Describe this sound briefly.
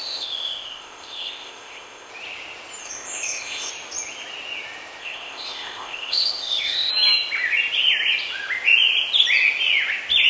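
Several birds singing and calling.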